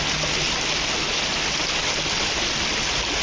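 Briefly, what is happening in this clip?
Steady rushing and babbling of a small stream's flowing water, an even unbroken wash of sound.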